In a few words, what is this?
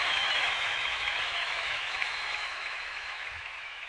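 audience applause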